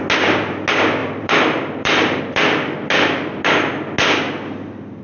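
Repeated hard blows against a concrete ceiling slab, about nine of them at an even pace of roughly one every half second, each with a short ringing decay, stopping near the end. The slab is being knocked along its length to find where the sound changes over a buried junction box or conduit.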